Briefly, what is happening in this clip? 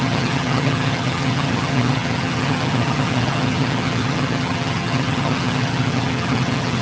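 Engine running at a steady, unchanging speed: a loud, constant low drone.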